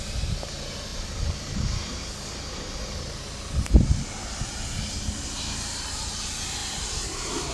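Steady outdoor background hiss with irregular low rumbles and one louder thump a little after three and a half seconds in.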